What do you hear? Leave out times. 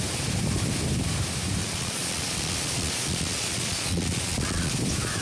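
Wind blowing through trees and palm fronds, with rustling leaves and gusts buffeting the microphone.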